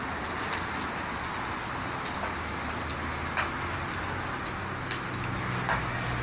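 A large fire burning: a steady hissing rush with a few sharp pops, the loudest two about three and five and a half seconds in, over a low steady engine hum.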